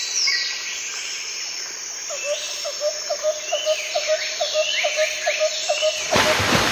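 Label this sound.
birds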